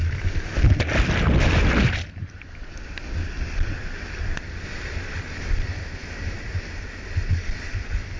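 Whitewater rushing and crashing around a kayak as it runs a steep river drop, with a loud surge of spray about half a second in that lasts about a second, then a steady rush of churning water.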